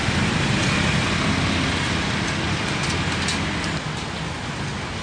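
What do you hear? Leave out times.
Steady street traffic noise with engines running, and a few sharp clicks now and then.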